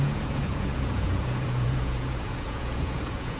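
Steady low hum with an even hiss: room background noise.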